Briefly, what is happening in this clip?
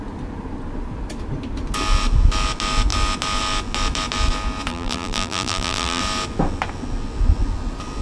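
Buzz from the small speakers of a TDA2030 amplifier board while its input wiring is handled.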